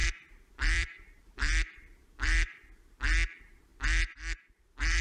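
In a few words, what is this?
duck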